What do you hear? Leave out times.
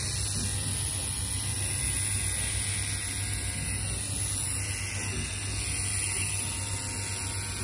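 AVA EP8 wireless rotary tattoo pen running: a steady electric hum with a high hiss over it.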